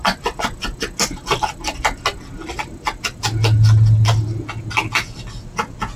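Foam ink-blending tool tapped and dabbed against a small piece of paper, giving irregular soft ticks a few times a second. A low hum sounds for about a second near the middle.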